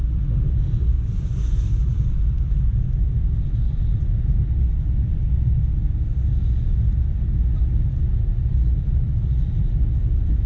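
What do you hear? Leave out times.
Steady low rumble of an ES2G Lastochka electric multiple unit running along the line, heard from inside the passenger car, with a faint steady hum beneath it.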